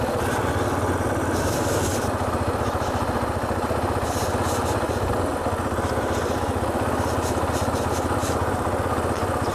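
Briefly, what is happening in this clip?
Motorcycle engine running steadily as the bike is ridden slowly over a dirt track and onto grass.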